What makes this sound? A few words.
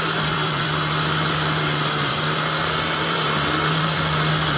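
electric chainsaw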